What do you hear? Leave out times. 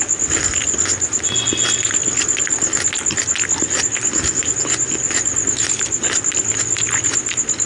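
Hand-eating sounds of rice and mutton curry.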